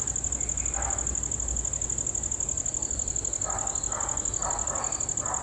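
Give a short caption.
Steady high-pitched drone of insects.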